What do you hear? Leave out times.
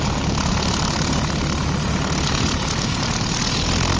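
Propeller-driven light aircraft engines during low passes over the field. The engine tone falls in pitch as a plane flies past.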